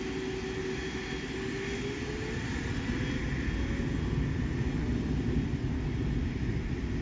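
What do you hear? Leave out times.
Jet aircraft engines running as planes taxi: a steady whine and rumble that grows louder over the span.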